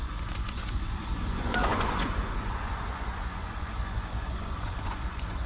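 Vehicle engine idling with a steady low rumble. Over it come a few sharp plastic clicks and a short rattle about two seconds in, and another click near the end, as plastic toys are handled.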